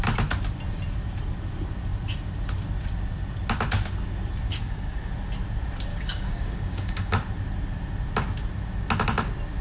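Typing on a MacBook laptop keyboard: irregular bursts of several quick key clicks, with pauses of a second or more between them.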